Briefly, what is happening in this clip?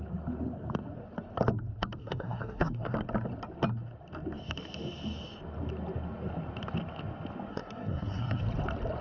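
Diver breathing underwater.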